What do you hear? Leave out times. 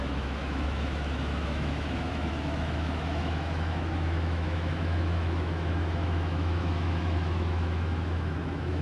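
Engine of a loaded log truck running hard under load as it crawls up a muddy slope, a steady deep drone.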